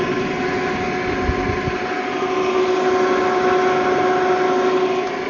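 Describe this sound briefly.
OMG MB225 double-shaft paddle mixer running.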